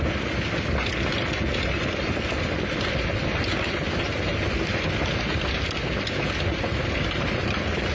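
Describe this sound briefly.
Hailstorm: hailstones and heavy rain pelting down in a steady, dense din.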